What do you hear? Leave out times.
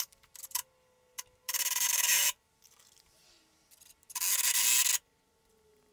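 Cordless drill driving long deck screws into 2x4 lumber: a few light clicks.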